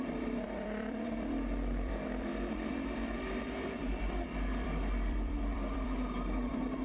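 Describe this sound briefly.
Pro truck race engine heard from inside the cab at racing speed, its pitch rising and falling over and over as the truck accelerates and lifts around the oval, with wind and chassis noise over it.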